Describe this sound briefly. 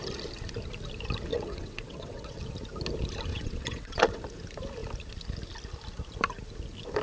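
Water sloshing and gurgling around a camera held at and under the surface, with scattered sharp clicks and splashes as a swimming dog paddles close by.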